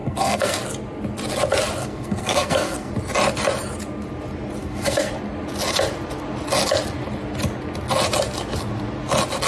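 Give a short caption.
Kitchen knife chopping an onion on a wooden cutting board.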